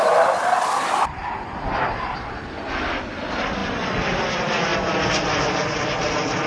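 Eurofighter Typhoon's twin EJ200 turbofan jet engines running loudly as the fighter flies past, a dense jet rush with a sweeping, phasing tone as it goes by. The sound changes abruptly about a second in, where the recording cuts to another camera.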